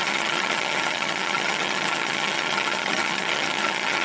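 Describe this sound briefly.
Steady whirring hum of a running electric motor, holding the same pitch throughout.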